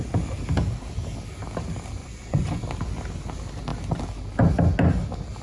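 Wooden spoon stirring chunks of cow leg and goat meat boiling in a stainless steel pot: scattered knocks and scrapes, with a cluster of louder knocks about four and a half seconds in.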